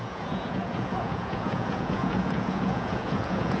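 Stadium crowd of football fans cheering steadily in the stands, celebrating a home goal.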